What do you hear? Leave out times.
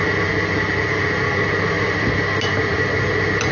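Electric stand mixer running steadily with a constant hum and whine as its beater works butter, sugar and egg yolks in a steel bowl.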